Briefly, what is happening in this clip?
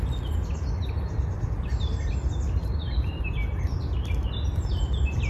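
Small birds chirping and singing in many quick, high calls, in bunches through most of the stretch, over a steady low rumble of background noise.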